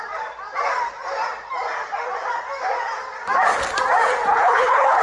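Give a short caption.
Several hunting hounds baying and barking steadily at a treed bear, their calls overlapping.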